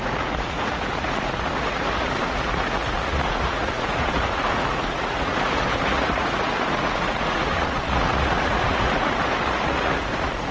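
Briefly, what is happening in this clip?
Heavy rain falling and pattering on surfaces, a steady hiss.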